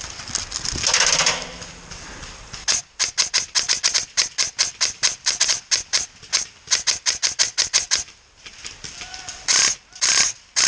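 Running footsteps thudding and crunching through dry leaf litter, about six quick steps a second for several seconds. Near the end come four longer scuffs.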